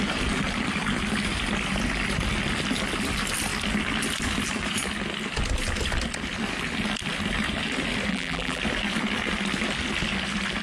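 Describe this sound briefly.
Steady sound of running, trickling water, with a few sharp clicks now and then from a baitcasting reel being handled.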